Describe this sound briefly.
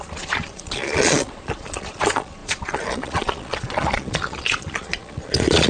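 Close-miked eating of spicy instant ramen with dumplings and rice cakes.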